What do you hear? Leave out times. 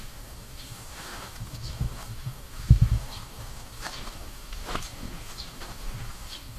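Footsteps on a garden path and the rustle of plants brushed in passing, over a steady low rumble on the microphone.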